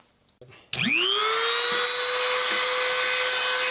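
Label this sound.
rotary tool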